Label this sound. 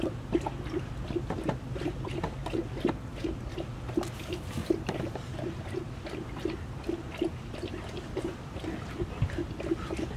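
dog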